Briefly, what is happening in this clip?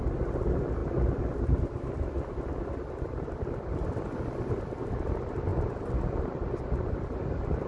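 Inside a moving car's cabin: a steady low rumble of tyres on the road and the engine at cruising speed.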